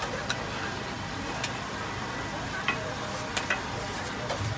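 Okonomiyaki frying on a hot teppan griddle with a steady sizzle. Several sharp clicks come from a metal spatula scraping and tapping the griddle plate.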